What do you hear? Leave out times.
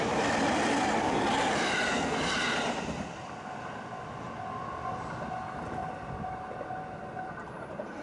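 A level-crossing warning bell rings steadily as a JR Hachikō Line electric commuter train approaches.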